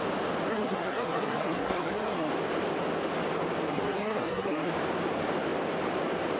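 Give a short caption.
Steady, loud running noise inside an MR-73 metro car travelling through a tunnel on its rubber tyres.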